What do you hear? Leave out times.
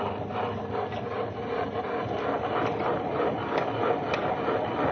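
Small electric kitchen appliance running steadily, a motor hum with a fine, even rattle.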